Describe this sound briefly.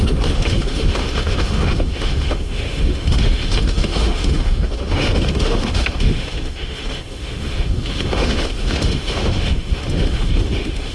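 Mountain bike descending a loose, rocky dirt trail: wind rumbling on the action camera's microphone, with many sharp clicks and knocks of tyres on stones and the bike rattling over the bumps.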